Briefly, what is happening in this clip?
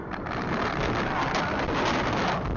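A car ploughing off the road through deep snow into bushes, heard from inside the cabin: a loud rushing noise of snow spraying over the windshield and body, with many knocks and thuds.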